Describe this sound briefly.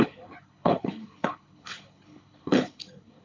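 Cardboard smartphone box being handled: a string of sharp taps and knocks.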